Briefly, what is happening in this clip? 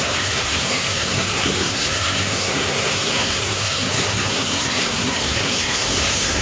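Whirlpool tub jets running during a jet test: a steady churning gush of water, with a low hum underneath.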